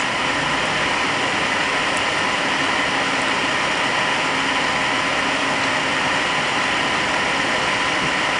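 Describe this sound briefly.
Steady background hiss of room noise with a faint steady tone in it, unchanging throughout.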